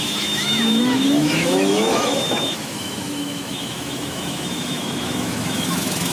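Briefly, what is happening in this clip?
Busy city street traffic with car horns honking in long blasts, over engines and the voices of a crowd.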